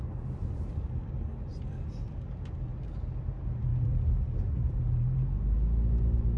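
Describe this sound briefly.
Car engine droning with the defroster fan blowing and tyres on a wet road, heard from inside the cabin.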